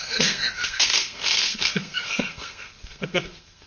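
Laughter: a run of short breathy bursts of laughing that dies away near the end.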